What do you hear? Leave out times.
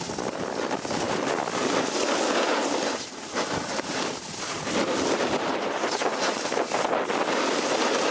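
Wind buffeting the camera microphone during a fast descent, mixed with the scrape of edges on hard-packed groomed snow, swelling and easing with the turns and dipping briefly a few times.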